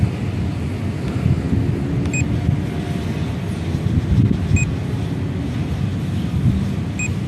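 Short high beeps repeating about every two and a half seconds from a drone's remote controller while the drone flies its return-to-home, over a low wind rumble on the microphone.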